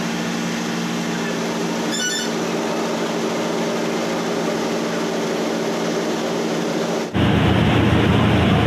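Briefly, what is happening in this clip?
Mobile rice mill machine running steadily, a continuous mechanical hum with a low steady tone.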